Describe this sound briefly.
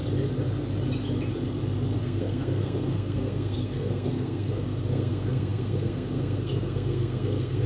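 Steady low mechanical hum, with faint scattered ticks over it.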